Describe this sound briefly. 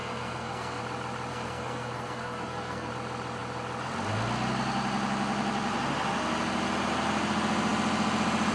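Dodge Ram's Cummins 5.9-litre inline-six turbodiesel revved from inside the cab.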